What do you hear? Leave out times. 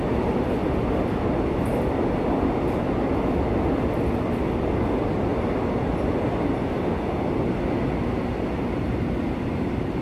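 Interior running noise of a Suin-Bundang Line subway train in a tunnel: a steady rumble of wheels on rail and car noise.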